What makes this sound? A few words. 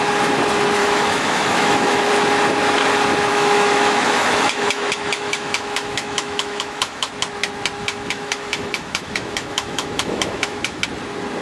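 machine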